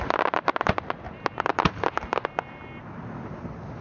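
Aerial fireworks shells bursting: a rapid string of sharp pops and cracks for about the first two and a half seconds, thinning out after that.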